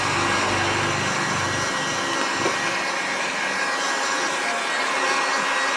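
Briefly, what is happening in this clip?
Handheld electric heat gun running steadily, its fan blowing hot air with a faint whine.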